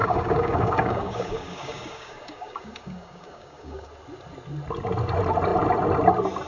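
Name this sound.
scuba bubbles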